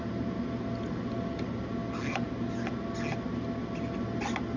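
Steady hum of the DTF printer standing switched on, with a few short squeaks and rubs as a foam swab wipes the rubber capping station.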